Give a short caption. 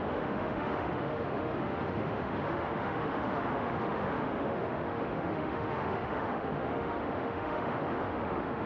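Steady rush of wind over an exterior-mounted camera on a Cessna 182 Skylane in flight, mixed with the drone of its engine and propeller.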